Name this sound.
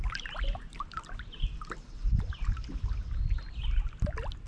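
lake waves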